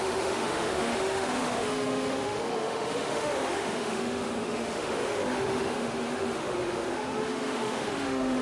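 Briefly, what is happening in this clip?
A field of dirt-track race cars running around the oval, their engines rising and falling in pitch as they accelerate down the straights and lift for the turns.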